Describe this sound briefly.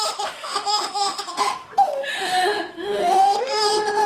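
A baby laughing hard in long runs of belly laughs.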